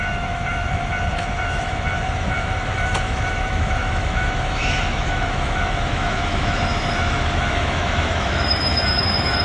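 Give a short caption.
JR Hokkaido KiHa 261 series diesel limited express train running past at close range: diesel engines and steel wheels on the rails, with a steady squeal of wheels on track.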